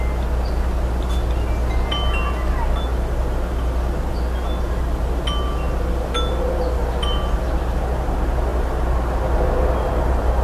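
Wind chimes ringing sparsely: scattered single clear notes that die away quickly, several over a few seconds, over a steady low hum.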